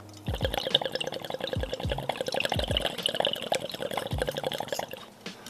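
Water bubbling rapidly in a glass dab rig as a dab is inhaled through it. The bubbling starts about half a second in, runs evenly for about five seconds and stops near the end.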